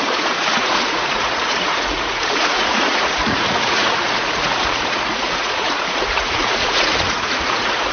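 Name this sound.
river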